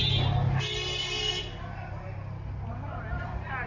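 Busy nighttime street ambience. A steady high-pitched tone over a low hum stops about a second in and gives way to a brief hiss, then quieter traffic and voices.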